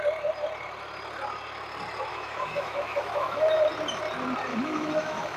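Swaraj 834 XM three-cylinder diesel tractor engine running steadily at about 1500 RPM under load, pulling a disc harrow through the soil. Wavering tones can be heard over it at times.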